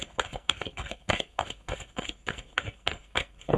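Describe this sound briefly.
A deck of oracle cards being shuffled by hand.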